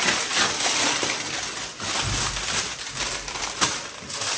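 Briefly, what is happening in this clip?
Aluminium foil crinkling and crackling as hands fold and press it around a stuffed fish to make a parcel.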